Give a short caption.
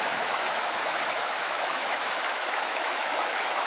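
A shallow river running fast over a stony bed: a steady, even rush of water.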